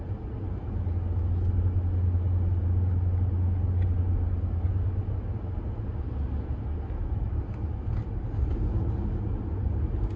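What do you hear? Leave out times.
Inside the cabin of a 2001 BMW 740i on the move.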